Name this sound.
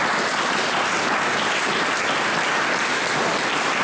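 applause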